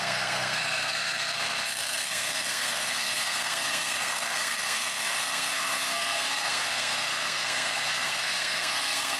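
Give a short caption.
Honda GX690 V-twin engine on a swing-blade sawmill running steadily while its circular blade cuts a tallowwood hardwood log.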